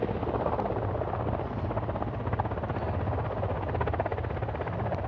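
Helicopter running steadily, its rotor giving a fast, even chop.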